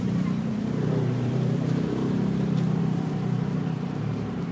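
A steady, engine-like motor drone with a low pitched hum that wavers slightly.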